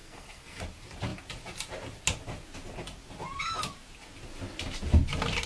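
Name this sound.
kitten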